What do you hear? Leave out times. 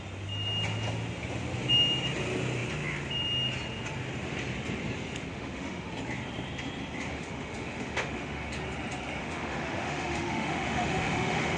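Roadside street traffic.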